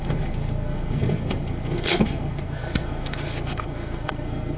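Van cabin noise while driving: a steady low engine and road rumble. Sharp clicks and knocks cut across it, the loudest a short burst about two seconds in.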